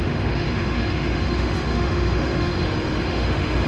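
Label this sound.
light rail train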